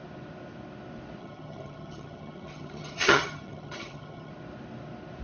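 A kitchen cupboard door knocks shut once, sharply, about three seconds in, with a fainter knock just after, as a plate is fetched. A steady low hum sits underneath.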